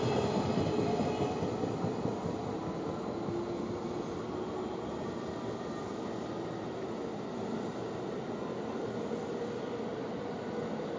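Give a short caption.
Green JR West local electric train pulling away from the platform: its motor hum rises steadily in pitch as it gathers speed, over the rumble of the cars rolling past.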